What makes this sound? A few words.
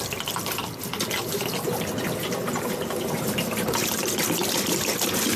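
pouring water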